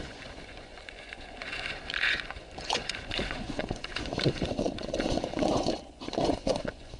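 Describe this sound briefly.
Handling noise in a small inflatable raft: scattered clicks, knocks and rustling of hands, clothing and gear close to the microphone, with no single steady source.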